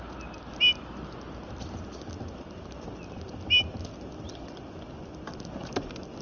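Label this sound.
bird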